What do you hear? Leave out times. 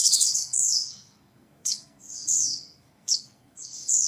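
White-eye (pleci) twittering in quick runs of short, high, downward-slurred chirps with brief pauses between runs. This is the call of a female in breeding condition calling to a male.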